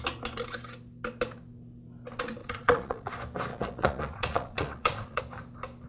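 Quick, irregular light clicks and taps as a wire hook and fingers work at a string trimmer's plastic fuel tank, seating the in-tank fuel filter. A faint steady low hum runs underneath.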